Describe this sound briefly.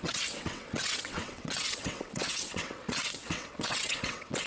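Air pump inflating the softened tubes of an inflatable boat.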